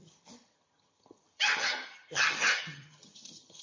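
A dog barking: a quick run of two or three sharp barks starting about one and a half seconds in.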